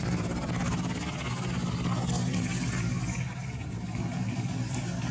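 A motor running steadily: a continuous low hum.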